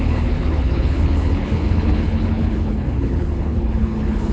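Scania K230UB city bus, its Scania DC9 five-cylinder diesel running, heard from inside the passenger cabin as a steady deep rumble with a faint engine hum above it.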